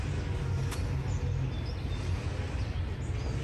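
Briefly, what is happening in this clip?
Outdoor ambience.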